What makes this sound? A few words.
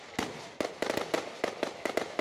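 fireworks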